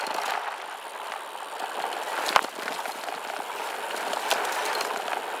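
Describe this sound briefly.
SCOTT Addict Gravel 10 gravel bike rolling fast downhill over dirt and rocks.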